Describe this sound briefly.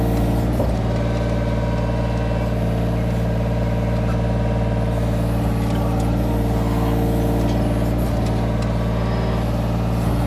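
Kobelco SK17SR mini excavator's diesel engine running steadily under hydraulic load while it digs, heard close from the operator's seat. A few sharp knocks stand out over it.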